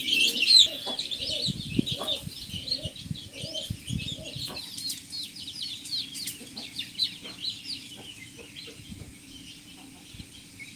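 Chicks peeping continuously in many short high chirps, with a hen's low clucks mostly in the first half; the sound grows fainter toward the end.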